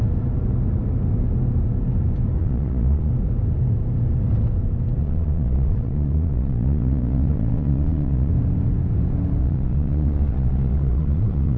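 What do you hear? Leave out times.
BMW E92 M3's V8 with an Akrapovic exhaust running under steady cruise, heard from inside the cabin over road rumble.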